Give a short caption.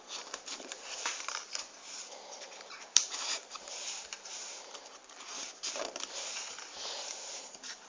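Folded paper units of 3D origami rustling and crinkling as they are pushed by hand into a paper structure.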